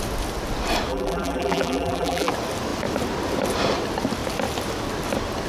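Raw ground-beef meatloaf mixture being kneaded by hand in a glass bowl: irregular wet squishing clicks over a steady background hiss.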